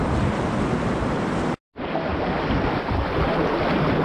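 Steady rush of fast-flowing river water around an open canoe, the river running high. The sound cuts out for a split second just under two seconds in, then resumes.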